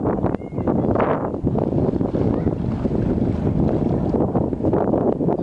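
Wind buffeting the microphone: a loud, rumbling, gusting noise that surges and dips, drowning out the distant landing airliner.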